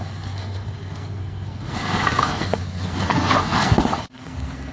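Rustling and crinkling of a large plastic tarp being pulled and handled, with a sharp thump about four seconds in. The sound cuts off abruptly just after, giving way to a quieter background with a faint steady hum.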